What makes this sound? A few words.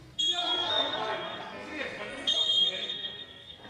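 whistle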